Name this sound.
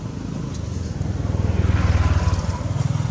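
ambient noise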